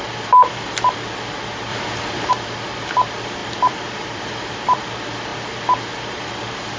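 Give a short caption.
Uniden cordless phone handset's keypad beeping as its keys are pressed: short single-pitch beeps, some spaced out and some in quick runs.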